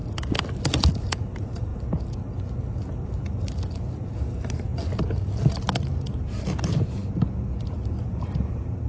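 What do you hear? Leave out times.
Irregular light metallic clicks and scrapes as a camshaft is slid through the cam bearings of an LS V8 engine block, over a low steady hum.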